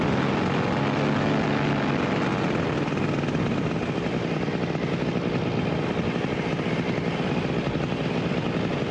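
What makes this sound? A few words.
paramotor engine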